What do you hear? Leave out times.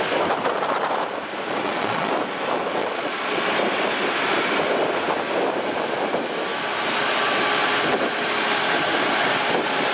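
Case IH Farmall 105U tractor's 4.5-litre four-cylinder turbo diesel running steadily, with wind buffeting the microphone.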